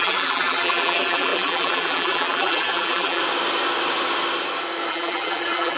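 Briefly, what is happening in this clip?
Hair dryer with a tape-wrapped nozzle blowing steadily over a guitar nut to soften the glue so the nut can be removed.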